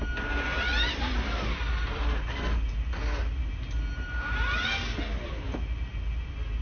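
Electric drive motors of a 12-volt kids' ride-on car (two 35 W gear motors) running as it drives across a tiled floor, whining up in pitch twice, about four seconds apart, as it sets off.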